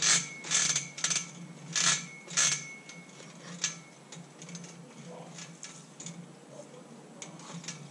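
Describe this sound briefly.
Metal monkey-bar frame clanking and ringing as a child swings hand over hand along the bars.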